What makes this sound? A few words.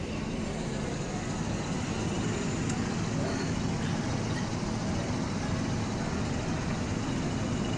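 restaurant ambience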